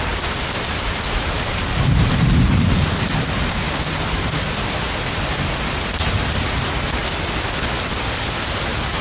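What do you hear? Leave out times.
Steady rain pattering on a window pane.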